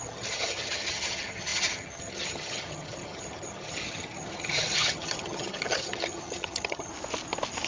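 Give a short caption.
Gloved hands working in wet, sandy soil and handling rose canes.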